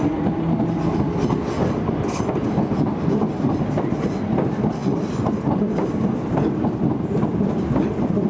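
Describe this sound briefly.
First Capital Connect Class 319 electric multiple unit accelerating past.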